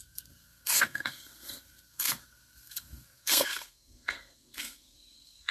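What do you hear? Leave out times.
Wet cement mix being turned over by hand, a tool scraping through it in short sharp strokes.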